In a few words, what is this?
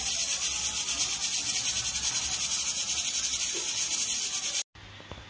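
pressure cooker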